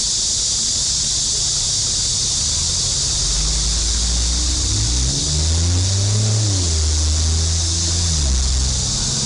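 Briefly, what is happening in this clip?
A loud, steady, high-pitched buzzing chorus, typical of cicadas in street trees, over low street traffic noise.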